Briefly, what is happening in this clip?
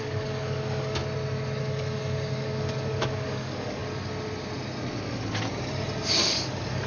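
New Holland tractor engine running steadily while pulling a reversible plough, heard from inside the cab.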